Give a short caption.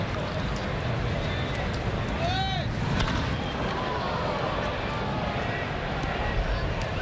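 Ballpark crowd murmuring steadily.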